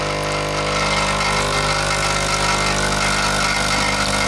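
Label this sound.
espresso machine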